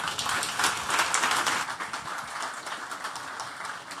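Audience applauding, loudest in the first couple of seconds and then tapering off.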